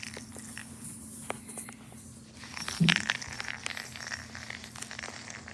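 A cat pawing, clutching and biting at a ball of yarn on a carpet: soft scratchy rustling and small clicks of claws and fur against the yarn, with one brief louder bump about two and a half seconds in.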